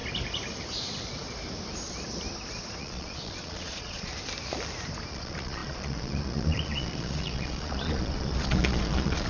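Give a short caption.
Outdoor ambience.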